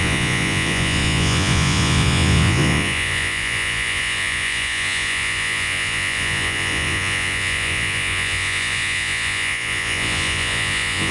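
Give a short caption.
Zip-line trolley (ZipTour) running fast along a steel cable.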